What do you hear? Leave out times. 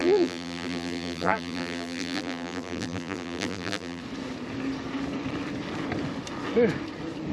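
Mountain bike descending a fast dirt trail: steady tyre and wind noise, with sharp knocks and rattles from the bike over bumps and a few brief squeaks.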